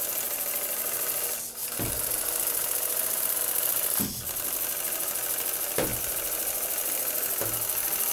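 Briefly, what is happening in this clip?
A 5cc two-cylinder double-acting oscillating (wobbler) steam engine running steadily at speed, a fast even mechanical chatter, over a strong steady hiss. A few short low knocks are scattered through it.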